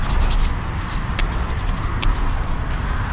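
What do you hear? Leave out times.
Steady high-pitched insect chorus trilling without a break, over a low rumble and a few faint clicks.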